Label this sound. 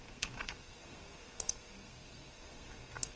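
computer mouse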